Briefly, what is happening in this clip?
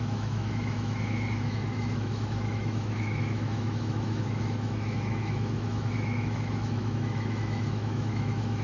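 A steady low electrical hum from equipment running during an ultrasound scan.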